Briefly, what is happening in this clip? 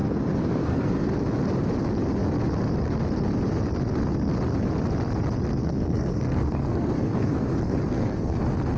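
Loud, steady rush of airflow over a helmet-mounted camera's microphone in wingsuit flight.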